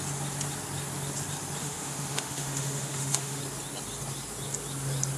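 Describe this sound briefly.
A person eating with the hands.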